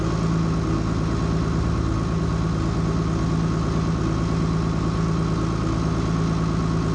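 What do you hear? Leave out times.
Turbo-diesel engine of a 1971 Oliver 1855 tractor idling steadily, with an even low hum and no change in speed.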